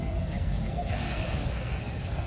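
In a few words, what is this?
bird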